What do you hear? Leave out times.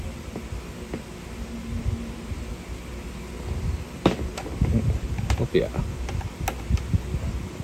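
Hand screwdriver turning a screw into a plastic gel blaster's body, with handling rustle and scattered small plastic clicks and ticks.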